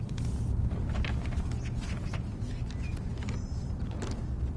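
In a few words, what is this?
paper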